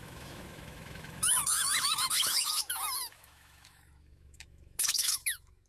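Rubber duck toys squeaking in quick, rapid runs of rising-and-falling squeaks, one long run in the middle and a shorter one near the end. A low steady hum stops about two and a half seconds in.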